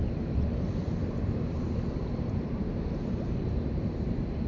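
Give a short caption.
Steady low motor hum with a constant low tone.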